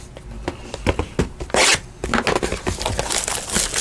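Trading cards and clear plastic wrapping being handled: scattered small clicks, rustles and crinkles, with one brief louder rustle about halfway through.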